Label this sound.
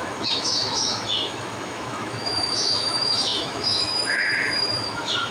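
birds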